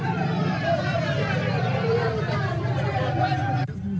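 A vehicle's engine running on the move, a steady low hum under people talking. The sound cuts off abruptly near the end.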